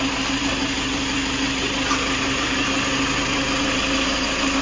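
A vehicle's engine running at a steady, unchanging speed, a constant low hum.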